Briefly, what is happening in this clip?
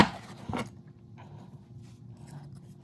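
Steel pick scraping and poking at a monkey wrench to clear out old grime, with small metal ticks and scratches throughout.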